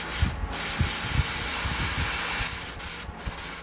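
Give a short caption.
Airbrush spraying paint, a steady hiss broken by many short gaps as the trigger is let off and pressed again.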